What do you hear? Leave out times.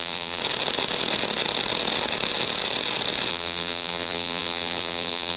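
MIG welding arc from a Miller CP-300 wire-feed welder, a steady crackling hiss as weld passes are laid to build up worn steel.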